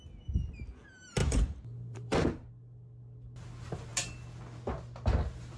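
Several dull thumps and knocks in a small room, the loudest about two seconds in, then a steady low hum with a few lighter, sharper knocks near the end. A few falling tones fade out at the very start.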